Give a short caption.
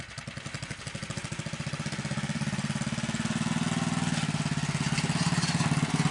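Small riding-lawn-mower engine running hard as the chain-driven cart is driven.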